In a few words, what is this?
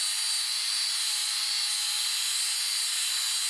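angle grinder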